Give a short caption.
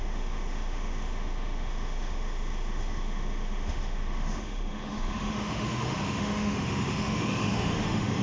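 Inside a MAN NL263 city bus, its MAN D2866 six-cylinder diesel idles with a low steady hum.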